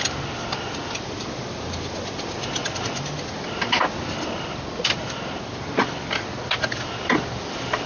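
Screwdriver and small metal carburetor parts handled on a workbench: scattered light clicks and taps, the loudest about four seconds in, with several more over the next few seconds.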